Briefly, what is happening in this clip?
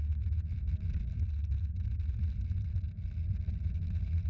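A vehicle's engine running on the move in traffic, its low drone shifting up and down in pitch as it speeds up and slows, over steady road and wind noise.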